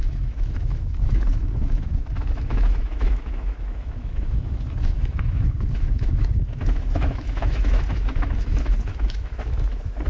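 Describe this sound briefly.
Mountain bike descending a trail at speed, heard from a bike-mounted action camera: wind buffeting the microphone as a steady low rumble, with a constant rattle and knocks from the tyres and bike over gravel, rocks and roots.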